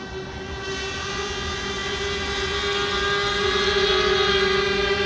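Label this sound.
drone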